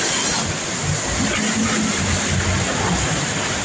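Steady rushing noise of typhoon wind, even and unbroken, with no distinct events standing out.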